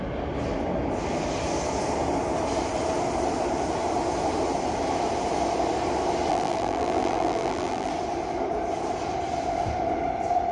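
Inside a moving SMRT C151B metro train: a steady rumble of wheels and rails with a held whine that creeps slightly upward in pitch while the noise grows gradually louder.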